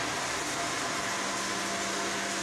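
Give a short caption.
Steady machinery noise aboard a ship.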